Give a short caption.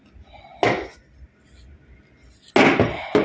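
Metal and glass instruments handled on a wooden desk: about four short, sharp knocks and clinks.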